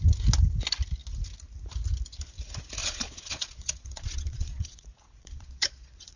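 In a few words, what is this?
saw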